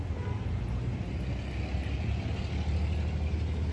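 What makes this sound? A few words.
engine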